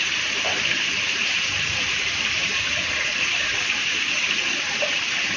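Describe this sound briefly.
Steady splashing of water pouring from inlet pipes into fish tanks of a recirculating aquaculture system.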